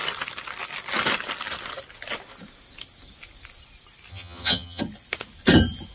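Office-chair assembly bolts and their plastic packaging being handled: faint rustling, then three sharp clacks about a second apart near the end, the last the loudest.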